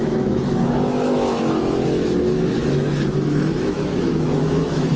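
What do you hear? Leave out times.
Several dirt-track race cars' engines running hard through a turn, their engine notes overlapping and rising and falling as they rev.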